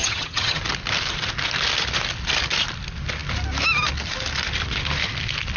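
Dry fallen leaves crackling and rustling as a baby monkey rummages through the leaf litter with its hands, in a quick run of small crunches. A short high chirp sounds about three and a half seconds in.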